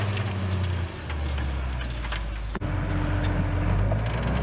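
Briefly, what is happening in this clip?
Case IH 1455 XL tractor's six-cylinder diesel engine working while pulling a mounted reversible plough.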